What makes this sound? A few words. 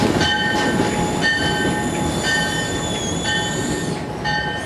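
train bell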